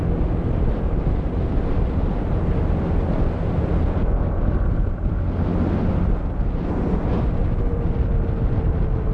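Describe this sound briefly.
Yamaha MT-15's single-cylinder engine running on the move.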